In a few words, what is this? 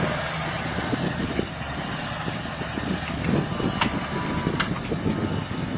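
tractor engine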